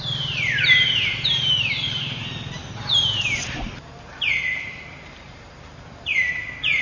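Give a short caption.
Many short, high-pitched animal calls, each sliding quickly down in pitch, coming singly or in quick runs of two to four, over a faint low steady background noise.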